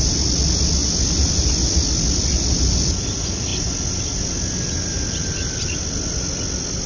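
Steady, high-pitched drone of an insect chorus, with a faint low rumble beneath it. The drone drops a little in level about three seconds in.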